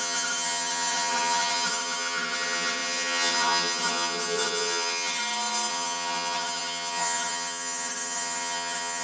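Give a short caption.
Fiber laser cleaner running: a steady buzzing hum with a high hiss over it as the beam strips old paint off a cast-metal bread-slicer arm.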